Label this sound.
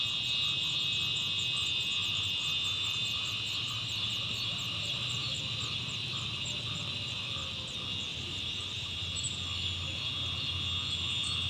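insects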